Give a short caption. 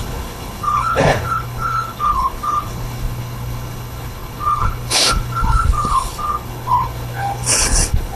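A person whistling a slow tune, short notes stepping up and down.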